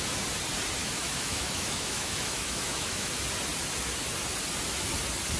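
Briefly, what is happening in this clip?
Tall waterfall plunging into a rocky pool: a steady, even rush of falling water.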